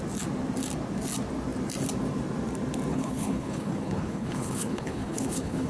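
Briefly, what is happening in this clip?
Emery board filing fingernails with its coarse dark side: short strokes at uneven intervals, each drawn one way only, shaping the nails to a rounded edge.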